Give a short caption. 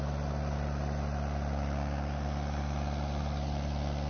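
Mahindra 585 XP Plus tractor's four-cylinder diesel engine running steadily under load, its rear wheel dug into loose soil.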